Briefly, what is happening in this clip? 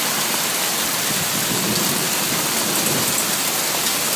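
Hard rain pouring down steadily, a dense, even hiss that keeps the same level throughout.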